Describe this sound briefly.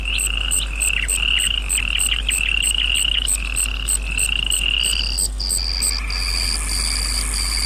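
Frogs calling.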